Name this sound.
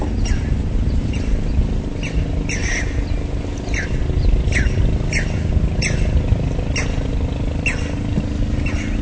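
boat engine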